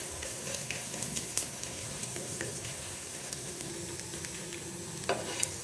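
A ghee-coated patisapta crepe frying on a flat griddle: a steady gentle sizzle with many small crackles and pops, and one brief louder scrape about five seconds in.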